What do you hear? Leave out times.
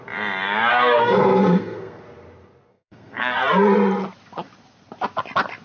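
White domestic ducks quacking in a long series of short quacks.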